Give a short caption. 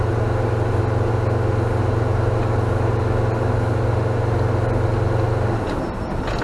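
A motorhome's engine and road noise heard from inside the cab while driving: a steady low drone.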